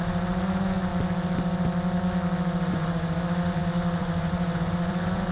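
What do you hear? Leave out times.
A drone's propellers and motors buzzing steadily as it hovers, heard loud and close from the drone's own camera.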